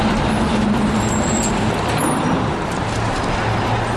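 City street traffic noise: cars running along the road with a steady low hum.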